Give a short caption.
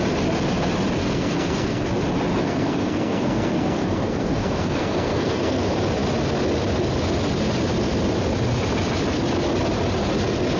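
Freight cars of a passing CSX manifest train (tank cars, centerbeam lumber flatcars and covered hoppers) rolling by on steel wheels: a steady, even rumble of wheels on rail.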